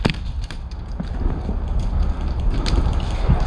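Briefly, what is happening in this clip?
Airsoft pistol firing in quick strings of sharp cracks.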